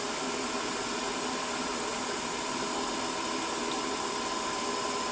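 Milling machine motor and spindle running steadily with a low hum and a thin, steady whine, spinning an edge finder as it is fed slowly toward the workpiece.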